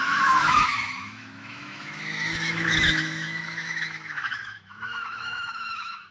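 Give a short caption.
A BMW drifting: tyres squealing in long slides while the engine revs climb and drop again and again under the throttle.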